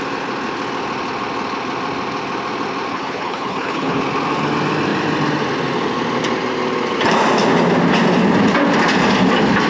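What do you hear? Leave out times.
CCC LET2 front-loader garbage truck with an Amrep body raising a dumpster over the cab on its forks: the engine revs up in surges to drive the lift hydraulics.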